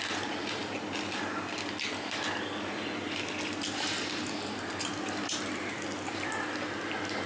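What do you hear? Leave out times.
Close-up wet chewing and mouth smacking of a person eating rice and fish by hand, with scattered short clicks and ticks.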